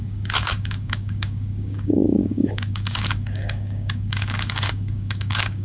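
Plastic clicks and clacks of a 3x3 smart cube being turned by hand, scattered and irregular, with a short, louder muffled rustle about two seconds in. A faint steady low hum sits underneath.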